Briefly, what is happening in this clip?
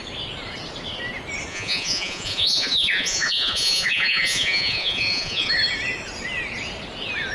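Several songbirds chirping and singing.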